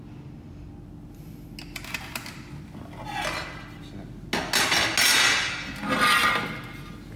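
Aluminum shelf profiles and small metal parts clattering and scraping on a hard benchtop: a few light clicks about one and a half seconds in, then a sudden louder run of scrapes and knocks about four and a half seconds in as a long aluminum profile is shifted and lifted, fading out near the end.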